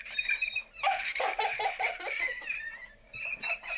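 A child giggling and laughing in short, high-pitched bursts.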